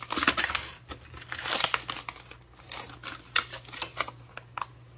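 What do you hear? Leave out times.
Packaging crinkling and rustling in irregular bursts as it is handled and opened during unboxing.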